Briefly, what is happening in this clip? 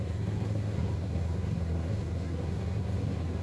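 Helicopter in flight: a steady engine and rotor drone made of several constant low tones over a rushing hiss.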